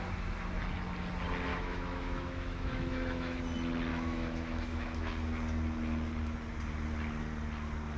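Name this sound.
reversing alarm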